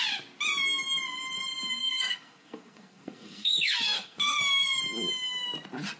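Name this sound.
dog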